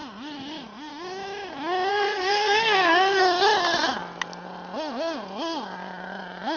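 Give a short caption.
Single-cylinder nitro engine of an HPI Trophy Truggy 4.6 RC truck.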